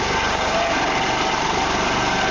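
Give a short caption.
U.S. Coast Guard HH-65 Dolphin helicopter hovering close by: loud, steady rotor and twin-turbine noise with a steady whine over it.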